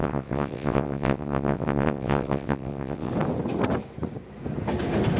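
Passenger train running at speed, heard at an open window: a steady wheel-and-rail rumble with a rapid, irregular clatter of clicks and knocks as the wheels run over rail joints. It eases briefly about four seconds in.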